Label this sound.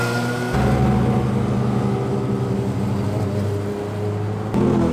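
motorcycle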